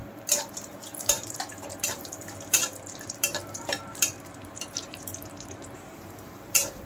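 Flat metal spatula scraping and clinking against a metal kadai while stirring cashews and raisins frying in oil: irregular scrapes and taps, with a quieter lull in the middle.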